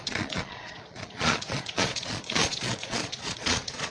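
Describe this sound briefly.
A hand scraping and tapping at a cardboard shipping box.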